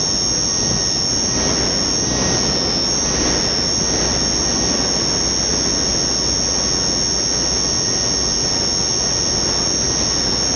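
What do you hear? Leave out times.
Onboard sound of a radio-controlled aircraft in flight: a steady, high-pitched motor whine over rushing wind noise that swells and fades.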